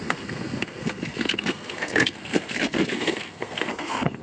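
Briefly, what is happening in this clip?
Jeep Wrangler TJ crawling slowly down a steep rock chute at close range, its engine running low under the crunch and scrape of its 33-inch tyres over loose rock and gravel, with many short crackles as stones shift under the wheels.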